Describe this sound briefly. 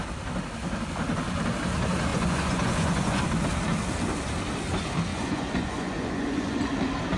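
Steam locomotive hauling a passenger train approaches and passes close by, growing steadily louder. Its wheels click over the rail joints as it goes past.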